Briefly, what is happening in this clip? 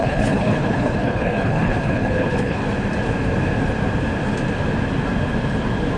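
Taipei Metro C381 train running, heard from inside the passenger car: a steady rumble of wheels on rail with a constant high electrical whine.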